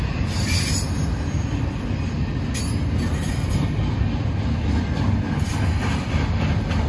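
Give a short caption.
Double-stack intermodal well cars rolling past on steel rails: a steady, loud low rumble of wheels and cars, with a few brief high-pitched wheel squeals.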